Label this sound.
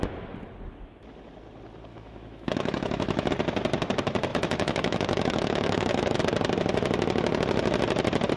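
helicopter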